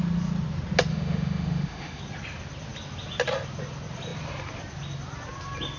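A metal spoon stirring roasting red ants in a metal pan, with two sharp clinks of spoon on pan, about one second and three and a half seconds in. A low steady hum cuts out about two seconds in, and birds chirp in short calls after that.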